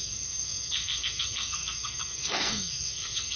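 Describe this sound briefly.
Insects chirping in rapid pulses over a steady high-pitched insect drone.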